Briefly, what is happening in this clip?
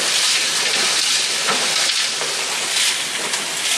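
Gravel and water washing through a placer-mining trommel and sluice: a steady rush of spraying water with stones clattering and rattling, over a low steady hum.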